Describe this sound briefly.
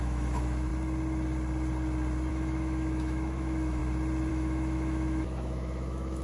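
Ford 555C backhoe loader's diesel engine running steadily as the backhoe arm works, lifting a log and digging out dirt, with a steady hum over the engine drone.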